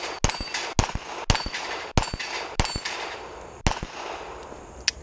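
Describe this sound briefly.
Semi-automatic pistol firing about two dozen shots, mostly in quick pairs and short strings.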